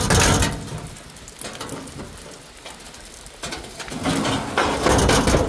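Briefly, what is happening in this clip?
Rain falling, broken by several loud bursts of scraping and rattling as a rusty metal sheet is shifted over a cinder-block wall.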